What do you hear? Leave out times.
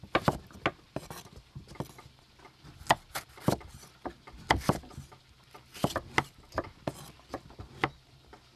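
Kitchen knife chopping tomatoes on a thick wooden chopping board.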